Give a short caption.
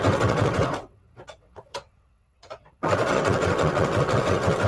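Electric sewing machine stitching through paper in three runs.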